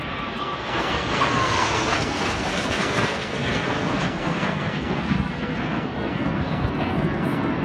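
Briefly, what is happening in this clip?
Four Blue Angels F/A-18 Hornet jets in diamond formation flying by overhead.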